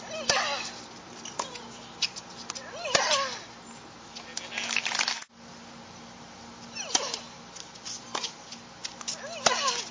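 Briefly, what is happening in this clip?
Tennis rallies.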